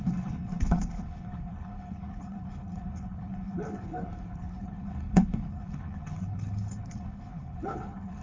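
Northern cardinal feeding at a seed feeder just above the microphone, its beak knocking sharply on the feeder about half a second in and again, louder, about five seconds in, over a steady low hum.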